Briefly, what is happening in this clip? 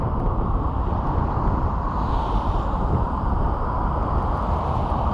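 Strong wind buffeting the camera microphone: a loud, steady rumble with no break.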